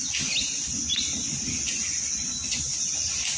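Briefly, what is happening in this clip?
Forest ambience: a steady high-pitched insect drone with scattered faint clicks and a few short chirps.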